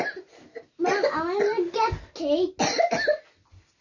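A young girl coughing several times, with short wordless voice sounds between the coughs.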